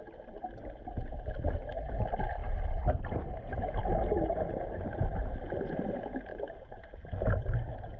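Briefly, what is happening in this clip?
Muffled underwater sound picked up by a camera below the surface: water gurgling and rushing as snorkelers kick and release bubbles.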